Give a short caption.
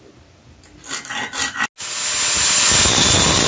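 A few short pencil strokes scratching a mark on a rusty steel knife blank.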